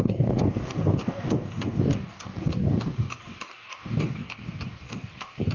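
A horse's hooves clip-clopping on a paved road as it pulls a two-wheeled cart, in an even rhythm of about four hoofbeats a second.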